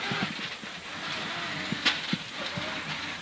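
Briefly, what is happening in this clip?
Mitsubishi Lancer Evolution X rally car's turbocharged four-cylinder engine heard muffled from inside the cabin, running at fairly low revs with a faint wavering whine, and a few sharp knocks.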